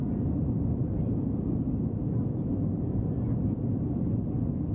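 Steady low rumble of an Airbus A321 airliner's cabin heard from a passenger seat, even in level throughout.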